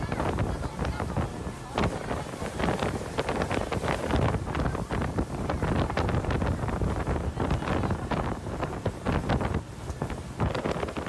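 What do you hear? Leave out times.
Open speedboat under way across choppy water, with loud, gusting wind buffeting the microphone over the boat's motor and the rush of water.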